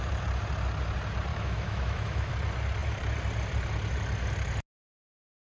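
An M1161 Growler's engine running steadily with a low, throbbing rumble. It cuts off suddenly about four and a half seconds in.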